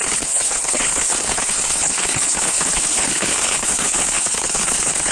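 Firework fountains spraying sparks: a steady hiss with dense, rapid crackling.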